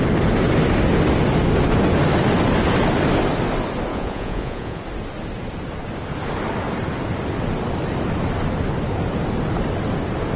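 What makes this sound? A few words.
surf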